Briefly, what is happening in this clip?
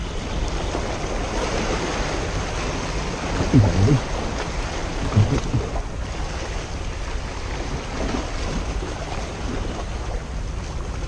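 Sea waves washing in and out among the rocks of a breakwater, swelling and easing, with a steady low wind rumble on the microphone.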